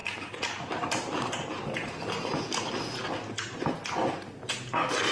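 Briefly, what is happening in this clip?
Close-miked eating sounds: wet chewing and lip smacking with many small clicks, and the squelching of saucy sheep's-head meat being pulled apart by hand.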